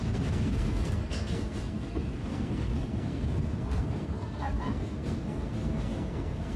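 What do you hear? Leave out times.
Inside an R46 New York City subway car running along the line: a steady low rumble from the moving train, with irregular clicks and clacks of the wheels on the track.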